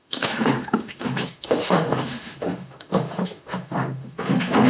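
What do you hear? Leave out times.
Large cardboard box being handled, turned over and set down on a table.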